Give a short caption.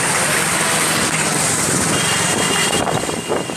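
Motor traffic on a flooded street: vehicle engines running under a steady, loud rush of noise.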